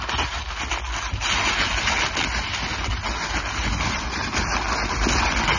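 Rustling and crinkling of packaging as a compartment of a sensory advent calendar is opened and the toy unwrapped, heard as an irregular crackly hiss.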